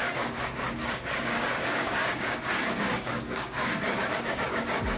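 A rubber-gloved hand scrubbing the wall and backsplash behind a bathroom sink with quick back-and-forth strokes, a steady rasping rub.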